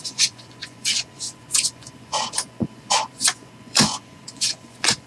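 A stack of trading cards being flicked through in the hand: irregular soft clicks and swishes as each card slides off the stack, with one sharper snap about four seconds in.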